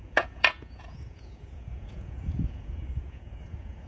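Two sharp hammer blows, about a quarter second apart, on a steel stamping punch held against a cast lead ingot, driving a character into the soft metal.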